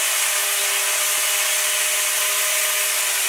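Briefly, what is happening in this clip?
Table saw running with its blade cutting slots in wood for a joint.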